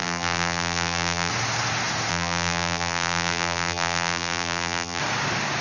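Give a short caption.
Small garden-pond waterfall splashing steadily into the pond, an even rushing of water.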